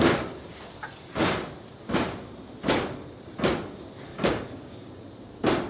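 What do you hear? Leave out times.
Harzer Schmalspurbahn narrow-gauge steam locomotive 99 7247-2, a 2-10-2 tank engine, moving off slowly.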